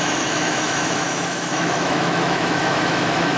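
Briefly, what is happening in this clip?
Cobot-held laser welder at work on steel.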